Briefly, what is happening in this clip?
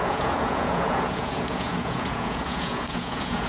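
Shiny flat tape yarn crinkling and rustling as it is pulled through stitches with a crochet hook during single crochet: quiet, irregular little crackles and rustles.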